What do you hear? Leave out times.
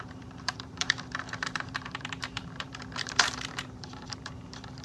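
Stiff clear plastic doll packaging being handled and worked loose by hand.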